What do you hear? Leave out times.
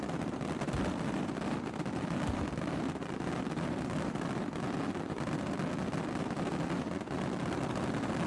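Fireworks finale: a dense barrage of aerial shell bursts and salutes fired so close together that the bangs merge into one unbroken, very loud wall of noise.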